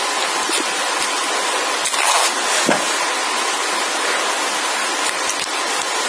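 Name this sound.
hiss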